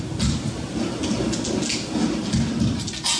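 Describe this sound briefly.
T-handle socket wrench turning out the camshaft bearing-cap bolts on a Mazda BP cylinder head: a steady metallic rattle with scattered sharp clicks from the tool and caps.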